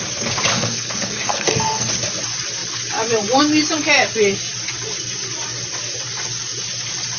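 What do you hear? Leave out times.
Cornmeal-breaded catfish and green tomato slices frying in hot grease in two pans, a steady sizzle that eases a little over the half-minute.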